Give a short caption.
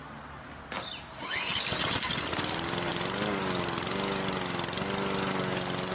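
Lawn mower engine being pull-started: a few short knocks.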